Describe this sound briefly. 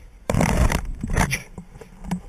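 Rope and climbing-gear handling noise on an abseil, heard through a head-mounted camera.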